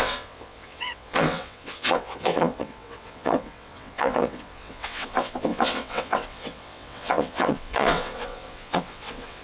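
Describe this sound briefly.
Kitchen cleaver chopping lamb ribs apart on a wooden chopping board.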